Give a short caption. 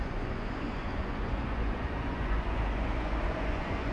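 Steady city street noise with a continuous low rumble of road traffic.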